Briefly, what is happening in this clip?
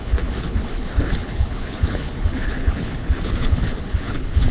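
Wind buffeting a GoPro action camera's microphone over the rumble and rattle of a mountain bike rolling along a dirt trail, with irregular small knocks from the bumps.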